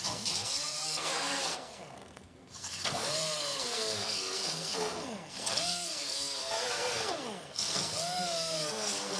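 Handheld pneumatic grinder on an air hose running in four bursts of about two seconds each, cleaning the spot-weld areas of the sheet-steel door panel down to bare metal. Its whine climbs as it spools up and falls away at each release.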